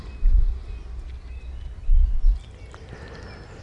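Wind buffeting the microphone in two low gusts, with faint birdsong in the background; the sound drops out to silence a little past halfway.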